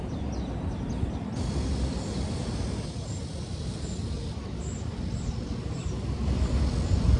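Outdoor ambience: a steady low rumble with a small bird chirping, short high notes repeated about twice a second.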